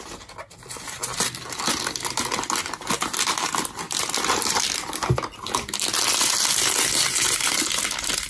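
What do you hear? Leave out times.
Hands handling a small cardboard blind box with scattered light taps and scrapes.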